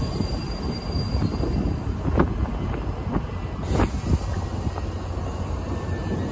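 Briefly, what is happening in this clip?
MBTA commuter train passing close by. First the diesel locomotive's low rumble.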